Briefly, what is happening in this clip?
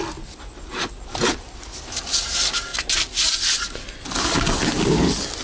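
Handling noise of camping gear being set up: irregular rustling and scraping with scattered short clicks and knocks.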